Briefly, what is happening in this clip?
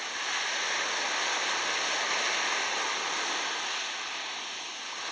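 Small sea waves washing up over coarse sand at the water's edge and draining back.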